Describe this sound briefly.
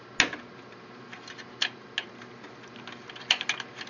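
Scattered small clicks and taps of fingers working a CR2032 coin-cell battery out of its socket on a desktop computer motherboard.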